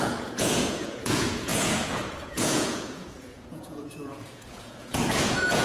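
Boxing gloves smacking leather focus mitts in quick combinations: about five punches in the first three seconds, then more from about five seconds in, each echoing briefly.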